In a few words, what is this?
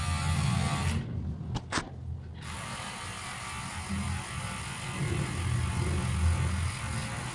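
hair trimmer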